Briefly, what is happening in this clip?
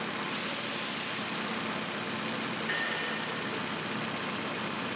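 2006 Nissan Altima four-cylinder engine idling steadily, running on all four cylinders now that the ignition coils are firing.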